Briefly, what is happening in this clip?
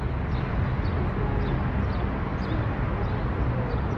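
Outdoor city ambience.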